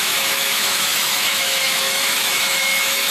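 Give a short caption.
Angle grinder fitted with a sanding disc running steadily, with a constant whine, while a small wooden part is held against the disc and sanded to shape.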